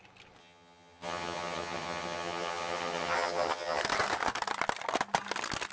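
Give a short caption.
Car tyre rolling over plastic toy trucks and other plastic objects, cracking and crunching them in several separate bursts, with the car's engine idling steadily between the bursts.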